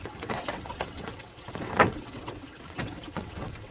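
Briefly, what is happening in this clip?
Bundles of taro stalks being handled and sorted on a woven bamboo tray: a steady rustling with scattered clicks and light snaps.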